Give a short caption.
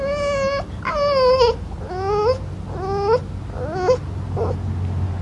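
French bulldog whining.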